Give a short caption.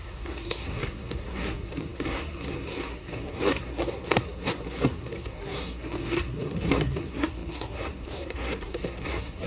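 Freezer frost being chewed and crunched, with a metal spoon scraping and scooping frost out of a glass dish. The sound is a dense, irregular crackle of small crunches throughout, with a few sharper crunches standing out.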